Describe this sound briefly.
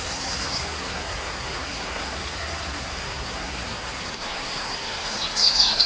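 Birds calling over a steady watery hiss.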